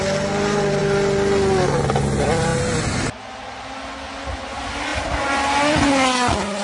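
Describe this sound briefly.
Rally cars passing at speed one after another, their engines revving high and dropping sharply at each gear change, in about three separate passes.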